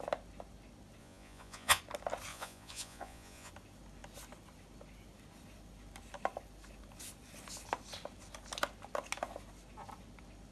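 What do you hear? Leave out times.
Scattered small clicks and taps of a Premier Focus Free PC-640 compact 35mm film camera being handled.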